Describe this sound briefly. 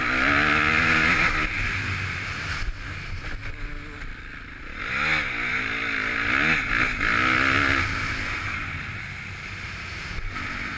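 Honda CRF450 motocross bike's single-cylinder four-stroke engine revving up and down as it is ridden round a dirt track, heard from onboard.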